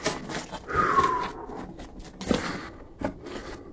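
Footsteps crunching over loose, dry rubble on a rock floor, several uneven steps, with a brief falling squeak-like tone a little over half a second in.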